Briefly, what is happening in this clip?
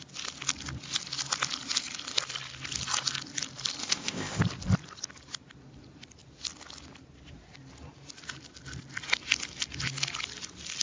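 Sticky clear slime mixed with Flarp noise putty being stretched and squished by hand, giving wet crackling and popping clicks in bursts with a couple of short pauses.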